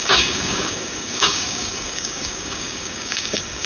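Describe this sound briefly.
Metal tongs clicking and tapping against a wire grill grate and steaks as the meat is turned over charcoal: about six sharp clicks spread across the stretch. Behind them runs a steady high-pitched insect chorus.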